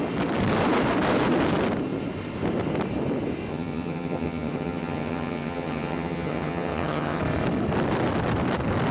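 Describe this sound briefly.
Wind buffeting the microphone of a moving motorcycle, with its engine running underneath.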